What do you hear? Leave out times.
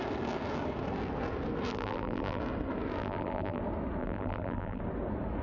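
A formation of USAF Thunderbirds F-16 fighter jets passing overhead: loud jet roar that comes up suddenly and stays loud.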